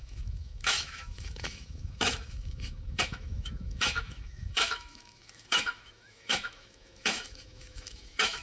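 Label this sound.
wood chopping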